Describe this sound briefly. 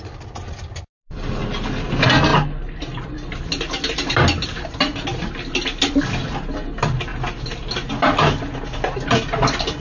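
Stainless steel bowls, a steel colander and ceramic bowls clinking and clattering against each other as dishes are washed by hand and stacked at a sink, in quick irregular knocks.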